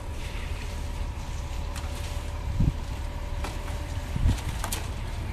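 Wind buffeting the microphone, a steady low rumble, with a faint steady hum that stops about four seconds in and a few short knocks, one about two and a half seconds in and two near the end.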